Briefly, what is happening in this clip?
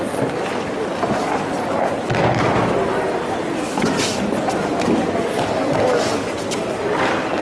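Aikido partner taking repeated breakfalls on tatami mats during throws: several body thumps on the mats.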